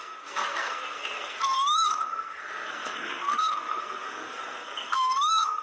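A flock of budgerigars chattering continuously, with a loud, clear whistle-like call that rises and then holds its note, repeating about every two seconds.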